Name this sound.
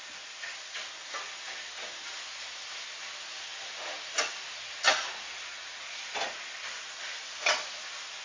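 frying pan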